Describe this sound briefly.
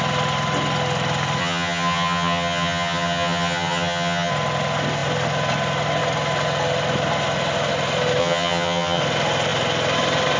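Engine of a tracked bulb-planting machine running steadily as it works, with a steady whine over it.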